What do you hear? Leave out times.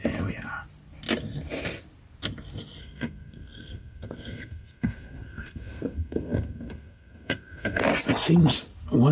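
Scalpel blade scraping and slicing along the old glued spine of a vintage paperback, teasing off its partly detached cover, with paper rustling and scattered small clicks and taps as the book and tools are handled.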